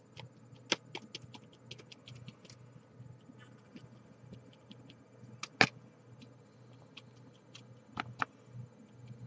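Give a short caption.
Scattered light clicks and taps of a clear plastic candy-kit tray and its plastic scoop being handled, with a few sharper clicks, over a low steady hum.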